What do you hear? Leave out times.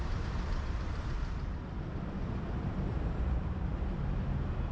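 City street traffic: a steady low rumble of car engines and road noise.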